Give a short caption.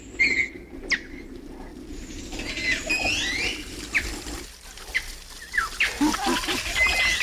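Many short, bird-like chirps over a faint trickle of water.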